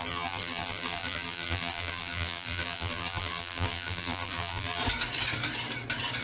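Metal wire whisk beating thick gravy in a metal saucepan: a fast, continuous scraping and clicking of the wires against the pan, over a low steady hum.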